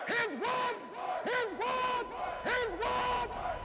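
Many loud shouting voices, overlapping calls that each rise sharply and hold a high note, several a second.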